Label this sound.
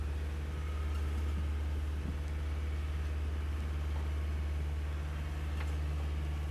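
boat engine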